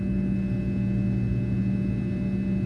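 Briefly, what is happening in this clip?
Fokker 70's Rolls-Royce Tay turbofans droning steadily in flight, heard inside the cabin next to the engine.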